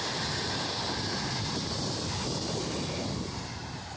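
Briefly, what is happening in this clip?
PKP Intercity locomotive-hauled passenger train passing close at speed: a loud, steady rush of wheels on rails.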